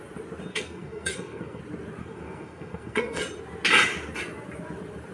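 Dal vadas deep-frying in hot oil in a kadhai, a steady sizzle and crackle, with a metal slotted spoon clinking against the pan several times, loudest about three and a half seconds in.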